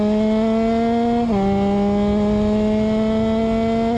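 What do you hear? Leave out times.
Two-stroke engine of a 125cc TM shifter kart at full throttle, its pitch climbing steadily and dropping sharply at each of several upshifts.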